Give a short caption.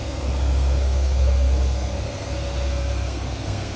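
Steady low rumble with a constant mid-pitched hum from the room's fans and air conditioning.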